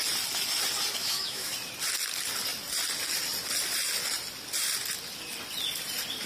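Footsteps crunching and rustling through dry fallen leaves, a series of irregular short crunches over a faint steady outdoor hiss.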